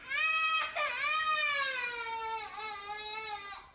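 A toddler crying: one long wail of about three and a half seconds that starts high and slides slowly lower, with a brief catch about a second in.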